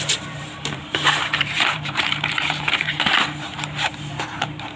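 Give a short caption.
A small cardboard box and a plastic folding phone stand being handled on a wooden floor.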